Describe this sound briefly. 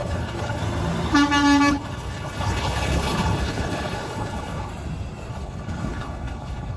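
Semi tractor-trailer's diesel engine running as the truck pulls through a turn close by, getting louder as it passes.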